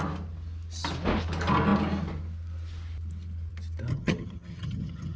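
Metal clutch parts of a scooter's variator clutch (spring, torsion-control ring and pulley) being handled on a workbench, with a few sharp clicks and knocks about four seconds in. Low indistinct voice sounds come before them, and a steady low hum runs underneath.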